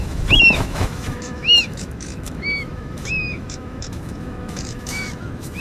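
Birds squabbling over a carcass: short, high, arched calls repeating every half second or so, with a couple of louder bursts of wings flapping in the first two seconds.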